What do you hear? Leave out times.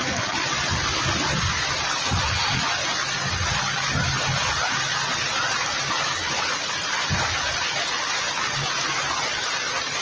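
Heavy rain falling steadily on the shelter, heard from inside, a constant even hiss.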